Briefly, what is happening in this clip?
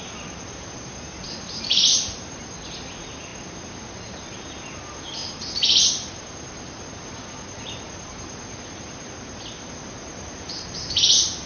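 Tropical forest ambience: a steady high-pitched insect drone.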